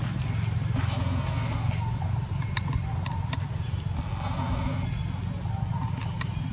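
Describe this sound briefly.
A steady, high-pitched chorus of insects in tropical forest, droning without a break, with a few faint ticks over it.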